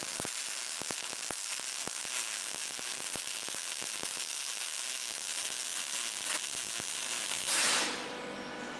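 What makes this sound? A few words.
MIG welder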